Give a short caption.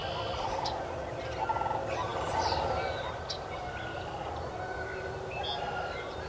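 Many wild calls overlapping.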